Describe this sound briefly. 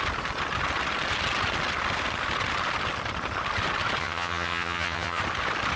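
Steady rushing noise of a motorcycle in motion.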